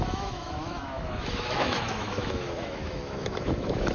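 Motocross bike engines revving and easing off as the bikes climb toward the microphone, with wind rumble on the microphone. A few knocks near the end as the phone is jostled.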